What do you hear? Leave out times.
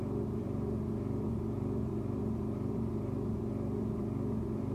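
Steady low mechanical hum with a faint regular pulsing, like a small motor or fan running.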